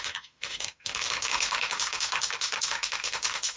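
Aerosol can of marble-effect spray paint being shaken hard, its mixing ball rattling in fast clicks. The rattle breaks off briefly twice about half a second in, then runs on and stops near the end.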